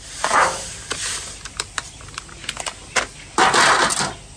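A foil-lined seasoning bag rustling and crinkling as dry seasoning is shaken out of it over meat, with a short burst about half a second in and a louder one near the end as the bag is handled and set down. Light clicks and taps come in between.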